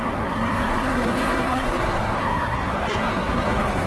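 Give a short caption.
Busy highway traffic: vehicles running past in a steady rush of road noise.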